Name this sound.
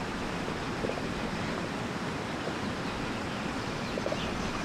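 running water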